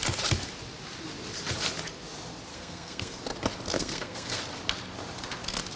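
Paper rustling and crackling, with a few light knocks on a wooden table: sheets and slips of paper being handled and turned. The rustles come in short scattered bursts, the louder ones about half a second in, about one and a half seconds in, and around three and a half seconds in.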